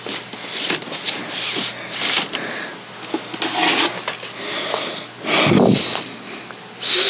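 Handling noise: light rustling and clicking of plastic DVD cases and the handheld camera, with a dull thump about five and a half seconds in and a short hiss near the end.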